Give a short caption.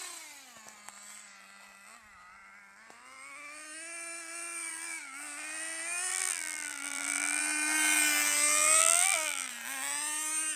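HPI RS4 radio-controlled car's motor revving up and down as it drives, its whine rising and falling in pitch, and growing louder and fainter as the car comes near and goes away, with four loud peaks.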